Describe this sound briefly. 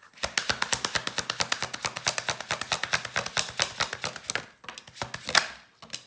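A tarot deck being shuffled by hand.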